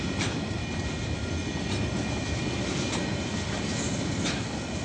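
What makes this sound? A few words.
freight train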